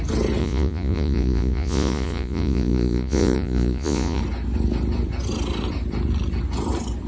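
A tabby cat purring, a low rumble that swells and eases with its breathing, about once a second.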